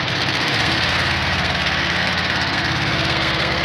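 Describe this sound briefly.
V8 engine of a 1934 Ford hot rod starting and running with a rapid, even beat.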